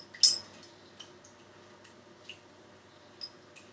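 A fork clinking and tapping against a saucepan while mashing soft cooked strawberries. Two sharper clinks come near the start, then lighter, irregular taps.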